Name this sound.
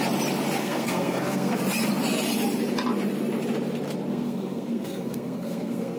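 diesel engine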